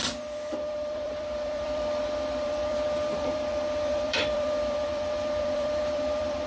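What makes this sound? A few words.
welder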